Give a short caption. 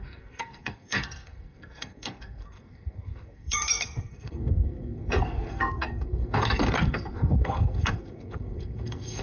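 Irregular metallic clinks, clicks and knocks of hand tools and brake hardware as a car's rear brake caliper is unbolted and lifted off the hub.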